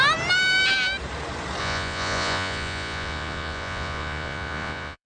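A child's high, strained voice crying out "Mom! Mom!" over city street traffic, then the traffic alone, a steady low rumble of buses and trucks, which cuts off suddenly near the end.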